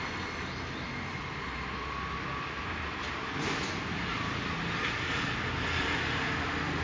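Steady background noise of road traffic, with a single sharp click near the end.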